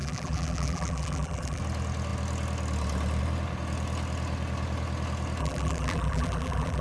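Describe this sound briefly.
International Harvester TD-9 crawler dozer's diesel engine running steadily as the dozer creeps forward pushing dirt with its blade, with a few brief knocks along the way.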